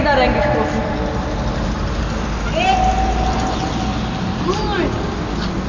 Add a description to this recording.
local kids join me as I record the echoes of the concrete space under the Krieau U-Bahn station